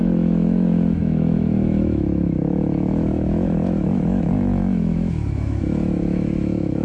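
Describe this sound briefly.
Dirt bike engine running with constant throttle changes: its pitch keeps rising and falling, with brief drops as the throttle is rolled off a few times.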